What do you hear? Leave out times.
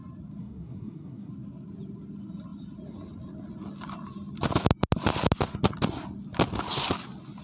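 Harsh crackling bursts from a damaged microphone as hands squeeze and press dry grey powder.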